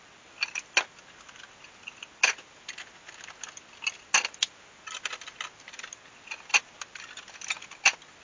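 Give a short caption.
Metal parts of a steel chandelier knocked and handled, giving a run of irregular sharp metallic clinks and light rattles.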